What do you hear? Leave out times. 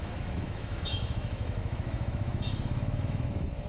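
Motorcycle engine running while riding along, with road noise.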